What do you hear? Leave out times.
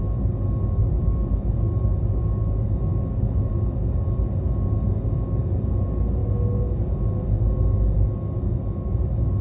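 Steady low rumble of a Siemens Vectron (class 193) electric locomotive running slowly, heard from inside its cab.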